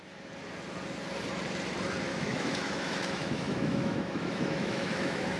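A magnesium concrete hand float sweeping over wet concrete, against a steady engine-like hum and wind on the microphone. The sound fades in just after the start.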